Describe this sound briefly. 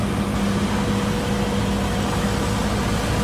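Heavy diesel engines of an XCMG asphalt paver and a dump truck running steadily with a constant hum.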